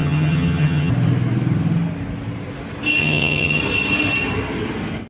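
A motor vehicle engine running low and steady in the background for about two seconds, then easing off. About three seconds in, a high, steady tone sounds for about a second and a half; the audio cuts off suddenly just before the end.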